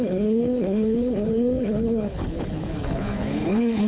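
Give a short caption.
KTM supermini two-stroke dirt bike engine run hard on the throttle, its pitch climbing and dropping back several times.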